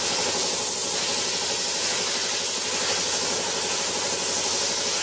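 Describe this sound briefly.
Plasma cutter hissing steadily as it cuts steel plate at 40 amps, over a small 3 hp air compressor running with a steady hum.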